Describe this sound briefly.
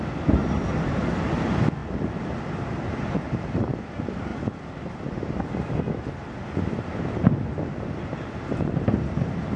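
Distant aerial fireworks shells bursting in quick succession: a continuous low rumble of overlapping booms.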